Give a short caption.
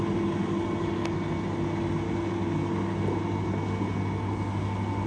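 Rex Pocket front-loading washing machine running a short spin, its motor giving a steady hum and whine as the drum turns a full load that is slightly unbalanced.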